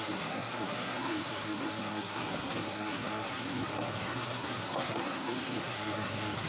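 A steady mechanical hum at an even pitch, with a few faint clicks or taps near the middle.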